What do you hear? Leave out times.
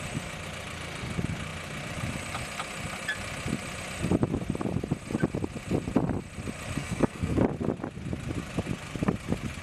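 Willys CJ6 jeep engine running steadily at idle, driving the PTO winch that works the gin pole. Irregular gusts of wind rumble on the microphone.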